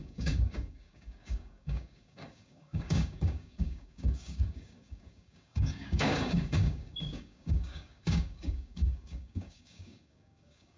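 Mini basketball thudding against a door-mounted mini hoop and bouncing on the floor. It is a string of sharp knocks, some in quick runs that speed up as the ball settles.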